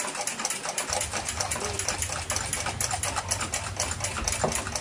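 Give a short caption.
Mechanical clocks ticking.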